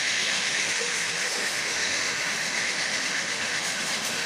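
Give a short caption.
Real BNSF freight train rolling past at trackside: steel wheels on rail with a clickety-clack and some wheel squeal.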